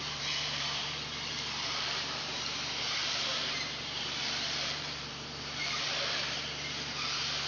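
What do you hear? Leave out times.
Soybean extruder running under load.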